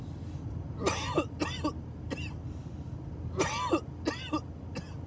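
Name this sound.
cough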